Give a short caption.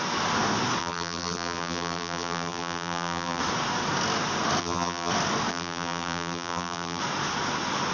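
Gear hobbing machine running, its hob cutting the teeth of a large worm wheel: a steady mechanical noise that swells louder and brighter now and then.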